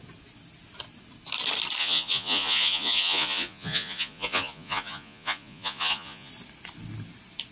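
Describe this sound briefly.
Thin clear plastic card sleeve crinkling and rustling as a Pokémon card is handled and slid into it.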